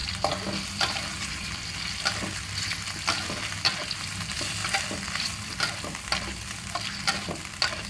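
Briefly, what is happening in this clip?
Squid rings sizzling in an aluminium wok while a metal spatula stirs them, with many sharp scrapes and taps of metal on the pan over a steady frying hiss. This is a short first sauté to draw the dirt out of the squid.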